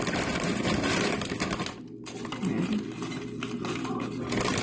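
Tortilla chips crackling and rustling as they are handled and laid by hand into a glass dish, with a short pause about one and a half seconds in.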